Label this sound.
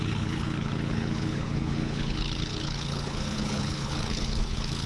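lawn mower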